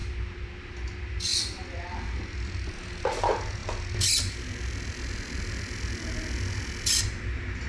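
Replacement micro servo on an AxiDraw V3 pen plotter whirring in about five short, high-pitched bursts as it lifts and lowers the pen. The new servo is working.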